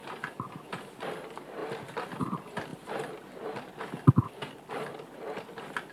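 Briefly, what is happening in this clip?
Wandercraft exoskeleton walking: faint, irregular knocks and clicks of its footsteps.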